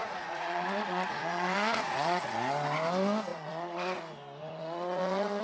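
Renault 5 Turbo rally car's engine revving hard through a bend. The revs climb and fall again and again as the throttle is worked, with a deeper drop and climb a little before the middle.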